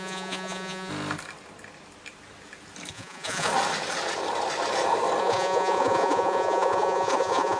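Bosch Tassimo pod machine brewing tea: its pump hums steadily on one even tone and stops about a second in. After a quieter moment, a steady rushing noise begins about three seconds in as the brew is pushed through the T-disc into the glass.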